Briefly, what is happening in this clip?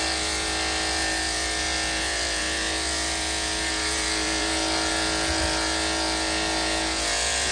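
Electric dog grooming clippers fitted with a #5 blade, running with a steady hum while clipping a Shih Tzu's coat.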